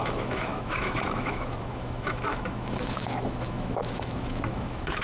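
A child eating homemade jelly balls with a plastic spoon: soft wet mouth sounds and scattered light clicks and taps of the spoon against a plastic tray.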